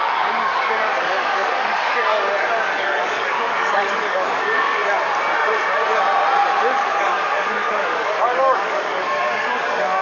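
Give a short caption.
Steady hubbub of many overlapping voices, with people talking and calling out at once and no single voice standing out.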